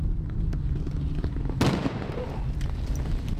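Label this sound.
thermite explosion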